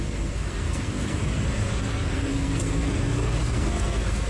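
Steady low rumble of background noise, with a few faint metallic clicks as a watch bracelet's spring bar is worked back into place.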